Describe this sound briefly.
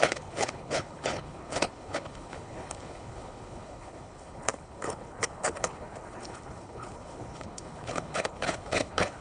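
A beaver gnawing wood off a fallen tree trunk with its incisors.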